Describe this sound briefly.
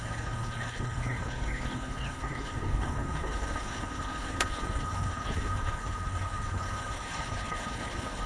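Strong gusty wind rushing through tree foliage and buffeting the microphone, with a steady high-pitched whistle of the wind.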